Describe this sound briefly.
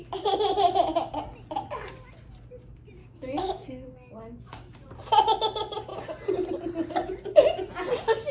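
Young children laughing and giggling in several bursts.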